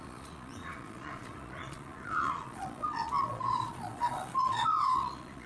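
Australian magpie warbling: a run of gliding, wavering notes that starts about one and a half seconds in and is loudest near the end.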